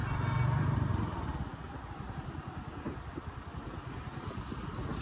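Motorcycle engine running while riding in traffic; it gets louder about half a second in, then eases back to a lower, steady run.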